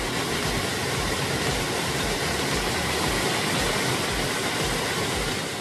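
Rushing water of a rocky mountain stream, a steady even roar with no let-up.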